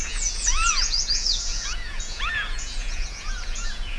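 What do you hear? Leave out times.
A flock of Franklin's gulls calling: many short, arched, overlapping calls from a field recording, with a steady low hum under them.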